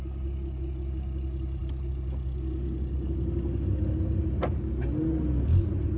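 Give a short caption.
Engine running under way with a steady low rumble that grows gradually louder.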